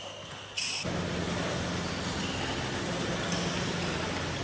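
Steady low hum and hiss of a large indoor badminton hall, with one sharp hit about a second in.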